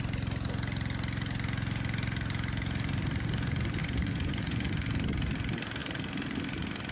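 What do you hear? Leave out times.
Diesel engine of a Sumitomo hydraulic excavator idling steadily.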